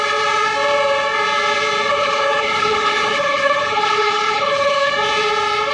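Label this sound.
fire engine siren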